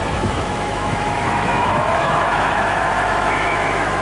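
Crowd of spectators in a stadium: a low, steady din of many distant voices, swelling slightly about halfway through.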